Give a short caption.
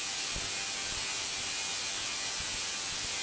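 Tesla coil firing.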